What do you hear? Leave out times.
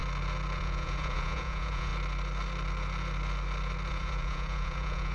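Boat motor running at a steady speed while under way, an unbroken loud drone that holds level throughout.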